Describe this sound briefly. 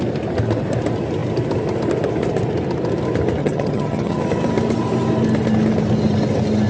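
Ride-on scale model trains rolling close past: a continuous rumble of small steel wheels on the rails, with scattered clicks over rail joints.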